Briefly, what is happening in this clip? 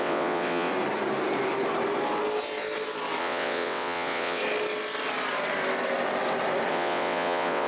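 Pro late model stock cars racing on an asphalt short track. The engines rise and fall in pitch again and again as the cars go past.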